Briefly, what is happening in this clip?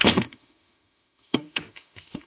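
Handling noise on a phone's microphone.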